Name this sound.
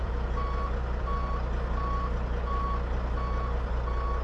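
reversing alarm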